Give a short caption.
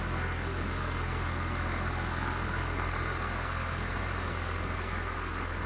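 2011 New Holland T7030 tractor's six-cylinder diesel engine idling steadily.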